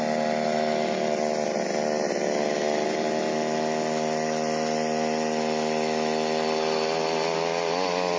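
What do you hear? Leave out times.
Small petrol engine of a mini weeder (rotary tiller) running at high speed while its tines churn loose soil. The engine note wavers up and down several times as the load on the tines changes.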